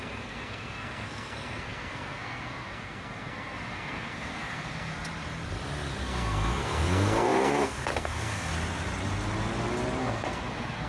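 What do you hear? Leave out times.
Street traffic with a recovery truck and a single-decker bus driving past, engines running under a steady road hum.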